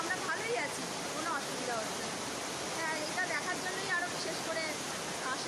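Heavy rain falling steadily, a dense even hiss that runs under a woman's talking.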